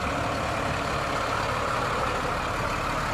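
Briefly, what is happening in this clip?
Engine of a big vintage Dodge truck running steadily as it rolls slowly past.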